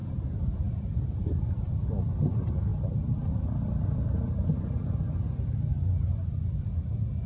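A steady low rumble of outdoor background noise, with a faint, brief pitched sound about two seconds in.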